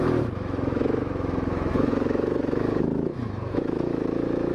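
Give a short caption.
Husqvarna 701 Enduro's single-cylinder engine under way on a dirt trail, its pitch repeatedly climbing as it accelerates and dropping back as the throttle eases.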